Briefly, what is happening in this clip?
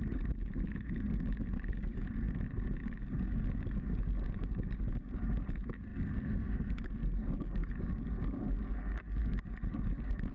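Mountain bike descending a gravel single track: wind buffeting the action camera's microphone and the tyres and frame rattling over the rough trail, a loud, deep, continuous rumble.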